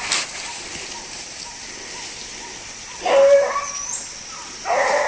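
Hunting dogs baying faintly off in the forest while trailing game, in two spells about three and four and a half seconds in. A bird gives short high chirps.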